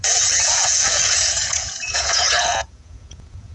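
Movie-trailer sound of a chaotic kitchen, with pans clattering and a pan in flames, heard through a speaker. It is a loud, noisy burst about two and a half seconds long that starts and stops abruptly.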